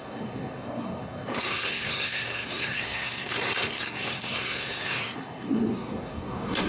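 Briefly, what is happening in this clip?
Electric arc welding on a quad's steel frame.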